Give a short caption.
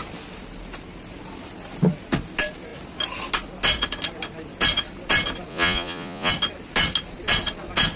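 Hammer striking a flat steel bar held against a gear on an Ashok Leyland truck gearbox mainshaft, each blow a sharp ringing metal clink.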